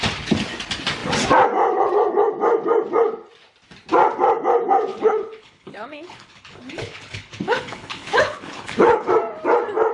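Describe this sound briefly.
Huskies howling and whining in excited greeting.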